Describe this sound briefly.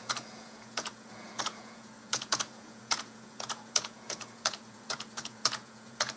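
Typing on a computer keyboard.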